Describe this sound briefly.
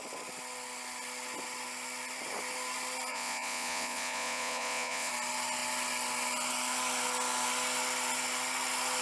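Turbosawmill Model 8 swing-blade portable sawmill running, its 13-horsepower motor holding a steady note while the circular blade makes shallow skim cuts along a log.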